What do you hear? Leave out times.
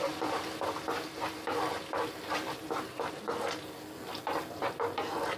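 Wooden spoon stirring and scraping a thick curry masala around a nonstick frying pan, with irregular scrapes and taps over a soft sizzle from the pan as yogurt is quickly mixed into the fried masala on a low flame.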